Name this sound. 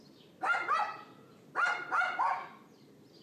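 dog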